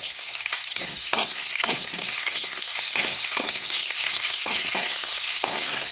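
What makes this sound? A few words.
frying onions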